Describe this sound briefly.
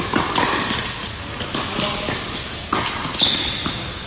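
Tennis rally on an indoor hard court.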